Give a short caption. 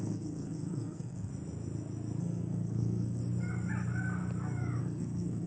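Steady high chirring of insects.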